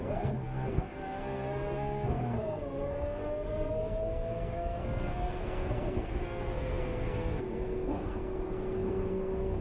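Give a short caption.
Lamborghini Aventador SV's naturally aspirated V12 through its aftermarket Brilliant exhaust, heard from the open cockpit, pulling hard through the gears: the pitch climbs, drops sharply at each shift and climbs again, several times over.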